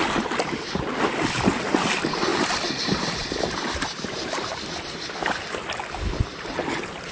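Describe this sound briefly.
Creek water rushing and splashing.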